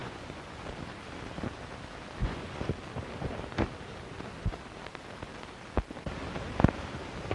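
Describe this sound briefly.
Steady hiss of an early sound-film optical soundtrack, with scattered clicks and pops.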